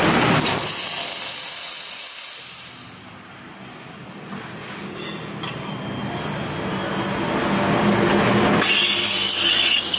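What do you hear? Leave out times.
Espresso machine steam wand hissing as milk is steamed in a stainless steel pitcher.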